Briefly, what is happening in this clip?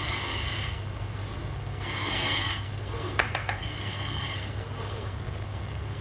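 A child blowing through a drinking straw to inflate a balloon: five breathy blows, each a hiss with a faint whistle of air through the straw.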